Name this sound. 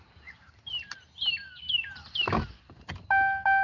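car chime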